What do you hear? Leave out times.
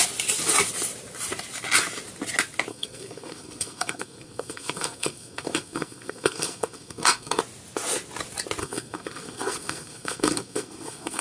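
Cardboard doll-box insert being handled as wire twist-ties are pulled out of it: irregular rustling and scraping of card with scattered sharp clicks of wire and plastic.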